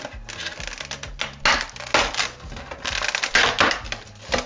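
Thin clear plastic blister tray being flexed and pried open in the hands, crackling, with several sharp snaps.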